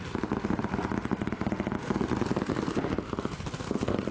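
Paintball markers firing in rapid, continuous streams, a dense run of sharp pops with no break.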